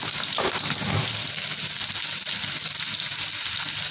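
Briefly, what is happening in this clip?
Chopped onions and garlic sizzling steadily in hot mustard oil in a frying pan, with a spatula scraping and tapping against the pan every so often as they are stirred.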